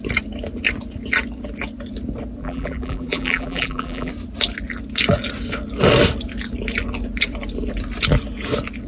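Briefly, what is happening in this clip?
Close-up chewing and wet mouth sounds of someone eating sauced chicken wings: irregular smacks and clicks.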